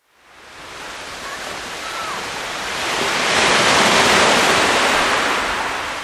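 Ocean surf: one wave washes in, rising to its loudest about three and a half seconds in, then draws back.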